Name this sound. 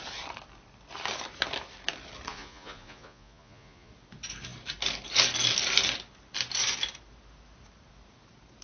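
LEGO bricks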